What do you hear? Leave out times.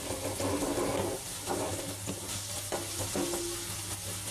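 Chopped onions sizzling steadily in hot oil in a steel kadhai as they start to sauté. A spatula scrapes and stirs them against the pan every few moments.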